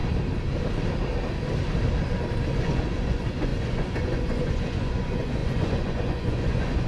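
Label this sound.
freight train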